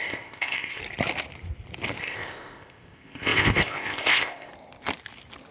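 Water sloshing and splashing as a keepnet holding fish is handled in and above the water, with a louder burst of splashing a little past halfway.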